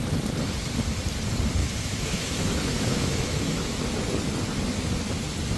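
Strong wind buffeting the microphone in a constant, fluttering low rumble, over the steady hiss of surf washing onto a sandy beach.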